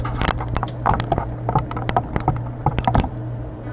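Handling noise from moving the quilt square: a dozen or so light, irregular clicks and taps over a faint steady low hum.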